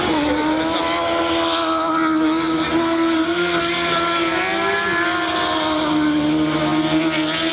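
Superbike racing motorcycles running at high revs through a corner, a steady high engine note that dips briefly about half a second in and then holds.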